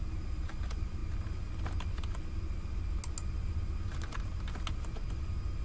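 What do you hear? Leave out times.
Typing on a computer keyboard: scattered, irregular key clicks over a steady low hum.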